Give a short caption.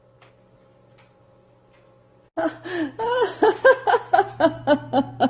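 A few faint, scattered ticks.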